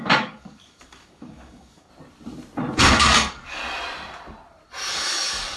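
A heavily loaded barbell set down on the floor during a deadlift: a loud thud and clatter of the plates about two and a half seconds in, with a few lighter knocks before it. Afterwards come stretches of hissing hard breathing from the lifter.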